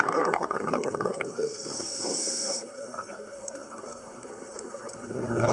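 Scuba diver breathing through a regulator underwater: a gurgling rush of exhaled bubbles at the start, a short hiss of inhalation about two seconds in, then another burst of exhaust bubbles near the end.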